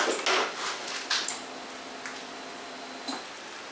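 A few faint, scattered clicks and taps, with a faint steady hum through the middle.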